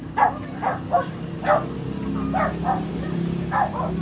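A dog barking in a string of short, sharp barks, about ten of them over a few seconds.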